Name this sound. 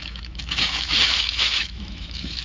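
plastic bag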